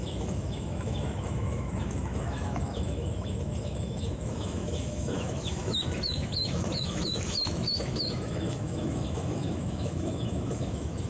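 Duckling peeping: a quick run of about nine short, high peeps starting about five and a half seconds in and lasting a couple of seconds, over faint outdoor background.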